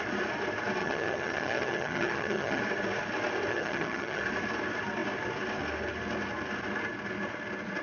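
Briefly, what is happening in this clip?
Lyn Weber HG-1 hand grinder's 83 mm Mazzer conical burrs grinding coffee beans at a fine setting, one turn clockwise from the zero point.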